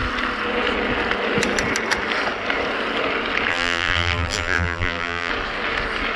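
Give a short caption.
Riding a bicycle on pavement: wind buffeting the microphone over rolling tyre noise.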